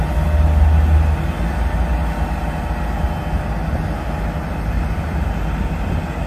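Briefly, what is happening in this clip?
Delivery lorry's diesel engine running steadily to power its hydraulic loader crane as the crane swings and lowers a bulk bag of stone.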